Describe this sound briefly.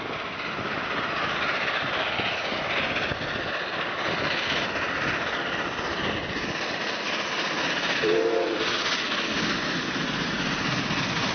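Steam locomotive 5917, an NSWGR D59 class 2-8-2, running past at speed with its train of carriages, a dense clattering rail noise throughout.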